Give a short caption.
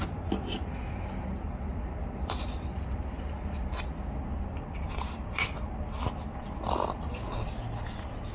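Latex balloon neck being stretched onto a clear plastic funnel spout: scattered light clicks and taps of plastic and rubber.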